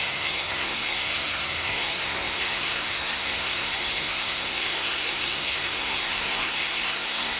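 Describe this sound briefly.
Band sawmill running, its blade cutting lengthwise through a teak log: a steady hissing whir.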